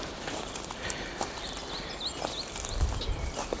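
Footsteps on dry leaf litter and twigs: a few scattered, soft steps and snaps.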